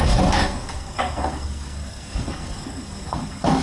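Knocks and clatter of things being handled in a small room: a cluster of sharp knocks in the first half second, a single knock about a second in, and another sharp knock near the end.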